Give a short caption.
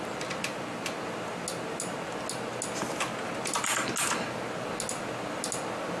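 Computer keyboard keystrokes, tapped a few at a time.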